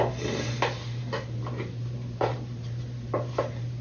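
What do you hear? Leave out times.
A utensil stirring and scraping a sticky flour-and-water paste in a plastic cup: soft, irregular taps and scrapes, over a faint steady low hum.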